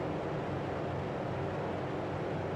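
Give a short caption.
Paint spray booth ventilation fans running: a loud, steady rush of air with a low, even hum.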